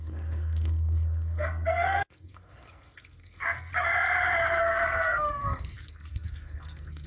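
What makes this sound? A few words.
rooster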